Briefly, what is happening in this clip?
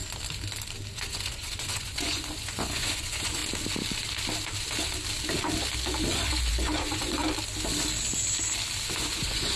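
Garlic fried rice (sinangag) sizzling in a nonstick wok as it is stirred and turned with a wooden spatula, with steady hissing and frequent scrapes and taps of the spatula against the pan.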